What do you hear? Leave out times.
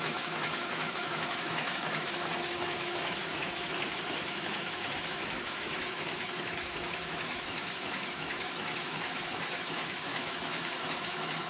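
Shoei K56 buckle-and-knife paper folding machine running.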